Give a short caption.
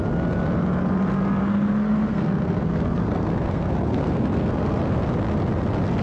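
Van Diemen RF01 single-seater racing car engine running hard at racing speed. The revs climb and fall with the throttle and gear changes.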